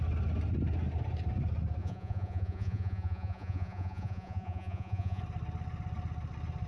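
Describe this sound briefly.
Tata Ace Gold pickup's engine idling steadily. A few sharp knocks break in.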